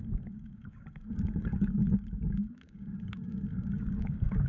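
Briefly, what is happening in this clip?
Muffled water noise heard through an action camera held underwater: a low rumble with sloshing and gurgling.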